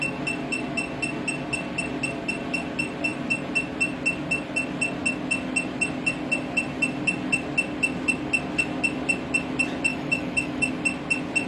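Copper laser treatment machine giving a rapid, even run of short high beeps, about three to four a second, as it fires its pulses, over the steady low hum of the unit.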